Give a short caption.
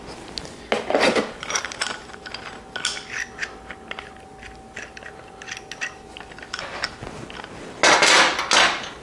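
Metal welding-table hold-down clamps clinking and knocking against a perforated steel welding table as they are handled, adjusted and set into the table's holes. Scattered light clicks.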